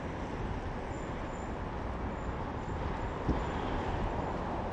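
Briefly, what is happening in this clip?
Street traffic: cars passing by with a steady rumble of engines and tyres, swelling as vehicles go past.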